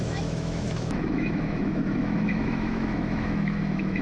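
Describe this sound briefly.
Polaris RZR side-by-side engine running under way on a rough trail, recorded from on board.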